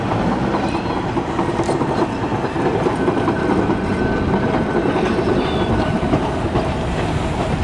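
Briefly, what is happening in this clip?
Blackpool Balloon double-deck tram running along the street tracks toward the listener.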